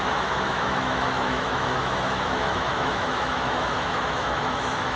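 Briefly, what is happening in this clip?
Steady faint hum and hiss of a small motor.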